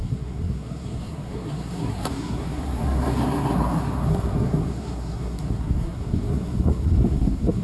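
Wind buffeting the microphone: a low, gusty rumble that rises and falls unevenly.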